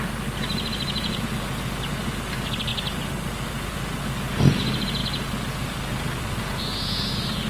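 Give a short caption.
Classic Mini's engine idling with a steady low hum, while small birds give short high trills several times.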